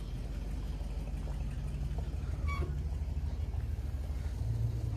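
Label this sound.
motorhome engine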